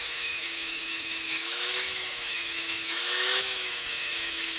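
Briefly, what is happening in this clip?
Small angle grinder running steadily while its thin abrasive wheel grinds the welded-up tip of a Harley Panhead rocker arm, with a harsh grinding hiss over the motor. The motor's pitch swings up and back again and again as the wheel is worked against the metal, reshaping the tip for high-lift rocker geometry.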